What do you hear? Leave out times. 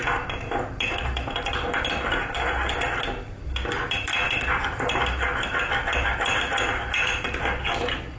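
Metal spoon rapidly beating instant coffee, sugar and a little milk against the inside of a ceramic mug, a fast run of scraping clinks in two long bouts with a short break between. The coffee is being whipped into a light brown cream.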